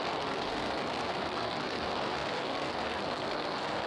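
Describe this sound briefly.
Steady, loud rush of airflow over a wing-mounted camera in flight, an even hiss with no distinct engine tone and no change in level.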